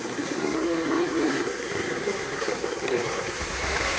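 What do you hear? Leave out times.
V8-powered cars accelerating hard at full throttle in a roll race.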